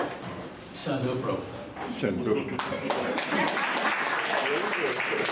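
Several people talking at once, their voices overlapping into indistinct chatter that thickens in the second half, with a few sharp knocks early on.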